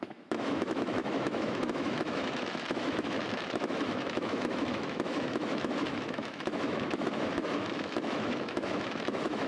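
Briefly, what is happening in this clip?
Fireworks display going off.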